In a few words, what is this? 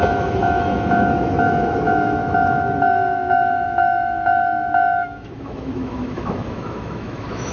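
level crossing alarm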